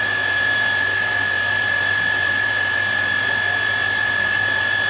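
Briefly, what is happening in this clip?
Sprinkler alarm sounding during an alarm valve test.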